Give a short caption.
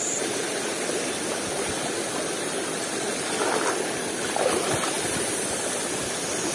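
A forest river or stream running steadily.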